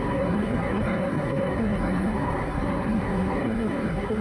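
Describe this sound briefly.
Two coupled Indian Railways electric locomotives moving slowly past: a steady electric hum with several held tones over the rumble of wheels on the rails.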